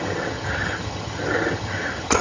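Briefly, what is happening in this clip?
Paintball marker firing five sharp shots.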